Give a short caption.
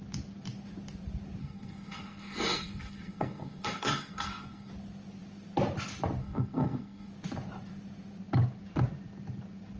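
Small clicks and knocks from handling and reassembling a model locomotive on a tabletop, its parts tapping together and against the table. Most are light.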